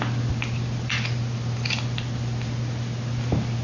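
A few faint small clicks as a CR2032 coin-cell battery is handled and pressed into the battery holder of an opened C7 Corvette key fob, the sharpest click about a second in, over a steady low hum.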